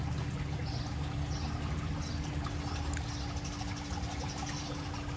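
Swimming-pool water trickling steadily, over a steady low hum.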